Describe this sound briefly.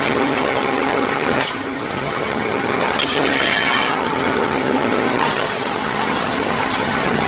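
Old homemade tractor-PTO-driven hydraulic wood splitter running under load, with a steady hum from the tractor and pump. Several times the oak rounds crack and splinter as they split on the wedge.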